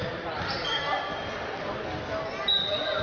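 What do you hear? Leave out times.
Basketball being dribbled on a hardwood gym floor, with repeated sharp bounces echoing in the hall.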